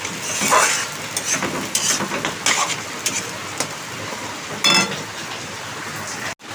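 Spice paste of onion, ginger, garlic and chilli sizzling in hot oil in a metal kadai while a spatula stirs and scrapes through it. Scattered short scrapes, with one ringing clink of the spatula against the pan about four and a half seconds in; the sound drops out for an instant near the end.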